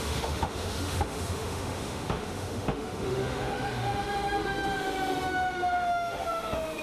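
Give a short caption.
Hanshin 5500-series electric train running, its wheels clicking over rail joints.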